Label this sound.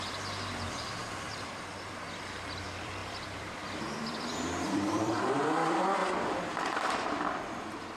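car engine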